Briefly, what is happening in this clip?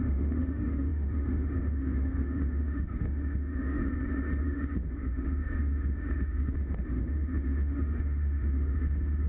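Steady wind noise buffeting a camera microphone moving fast down a road descent behind a cyclist. It is a loud continuous rush, heaviest in the low range, with a steady hum running underneath.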